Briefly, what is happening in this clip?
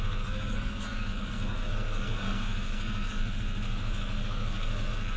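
Off-road vehicle engine running steadily, a low, even drone with no revving up or down.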